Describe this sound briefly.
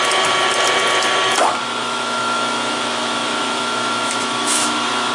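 A drilling machine running steadily as it drills holes in a half-inch aluminum plate, a mechanical whine made of several steady tones.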